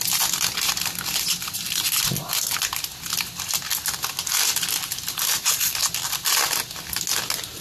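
Foil wrapper of a Panini Optic trading-card pack crinkling and tearing as it is peeled open by hand: a run of sharp crackles that thins out near the end as the cards come free.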